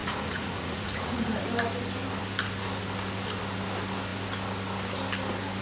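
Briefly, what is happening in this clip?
Metal fork and spoon clinking and scraping against a plate in a dozen or so short sharp clicks, with the slurping of noodles being eaten, over a steady low hum.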